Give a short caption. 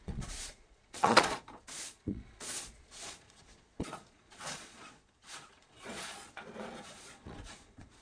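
Broom sweeping a wooden plank floor in quick repeated strokes, with footsteps and knocks on the boards.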